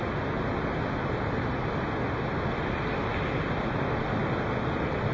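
Steady, even background noise of the venue, with no ball strikes or other distinct events.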